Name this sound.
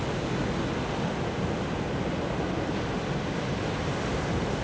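ocean waves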